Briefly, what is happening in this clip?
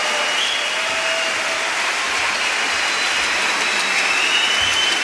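Large concert-hall audience applauding, with whistles rising above the clapping.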